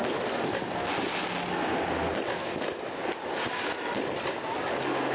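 Aerial fireworks bursting and crackling, a dense, unbroken run of sharp cracks and bangs over a continuous wash of noise.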